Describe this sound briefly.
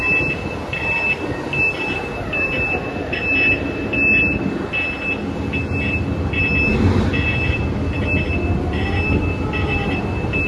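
Heavy machinery rumbling.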